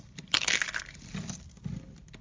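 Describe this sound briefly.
Brittle dried craft clay being snapped and crushed by hand.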